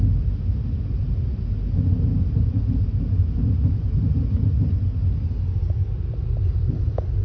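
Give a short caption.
VIA Rail passenger train running along the track, heard aboard: a steady low rumble of wheels on rail and the moving car.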